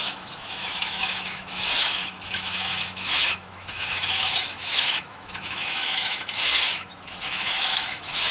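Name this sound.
rake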